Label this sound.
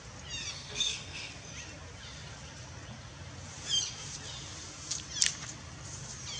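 baby monkey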